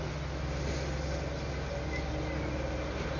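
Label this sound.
excavator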